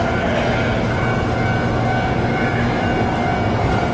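Shinano Railway SR1-series electric train pulling slowly into a station platform: a steady running hum with a few faint steady tones in it.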